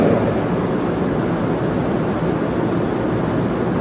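Steady, even background hiss of room tone, with no distinct events.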